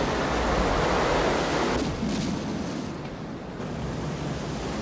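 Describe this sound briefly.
Film-soundtrack rush of whitewater pouring through a dam spillway.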